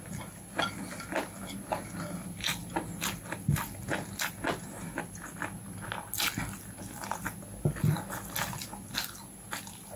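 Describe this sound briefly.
A person eating chicken and rice by hand.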